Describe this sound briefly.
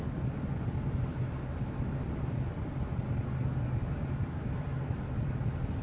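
Boat under way: a steady low engine drone, with water rushing and churning along the hull.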